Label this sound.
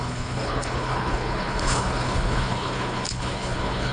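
vehicle engine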